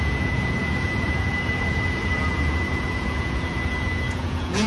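Steady low rumble of street traffic with a thin, steady high-pitched tone over it that stops about three and a half seconds in. Near the end comes a brief voiced sound that rises and falls in pitch.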